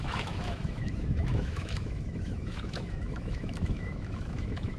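Wind buffeting the microphone aboard a small outrigger boat at sea, a steady low rumble with water lapping against the hull and a few faint ticks.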